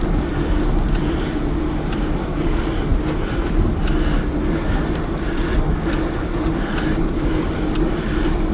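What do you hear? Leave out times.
Bicycle rolling along: a steady low rumble and hum from the ride.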